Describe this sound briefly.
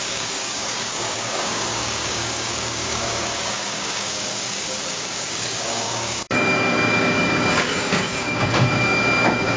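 CNC vertical milling machine running: a steady hiss with thin, high, steady whining tones.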